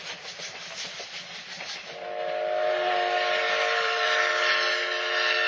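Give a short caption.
Steam tank locomotive working a passenger train: exhaust chuffing and running noise.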